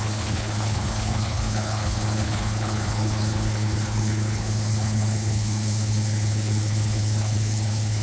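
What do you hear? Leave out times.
Small gasoline engine driving a hot-air balloon inflator fan, running steadily with an even hum as it blows cold air into the balloon envelope during cold inflation.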